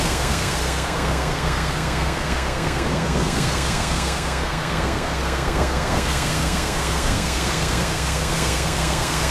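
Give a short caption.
Passenger ferry under way: a steady low engine drone under the rushing wash of the wake, with wind buffeting the microphone in gusts that swell and fade several times.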